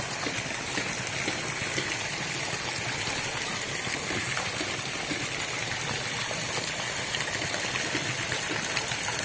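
Steady pouring and splashing of a thin jet of water falling from an inlet pipe into a pond.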